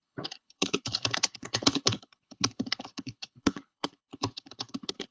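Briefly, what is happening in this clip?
Typing on a computer keyboard.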